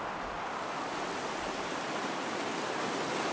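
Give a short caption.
Sea surf: waves breaking and washing ashore in a steady rush that swells and eases.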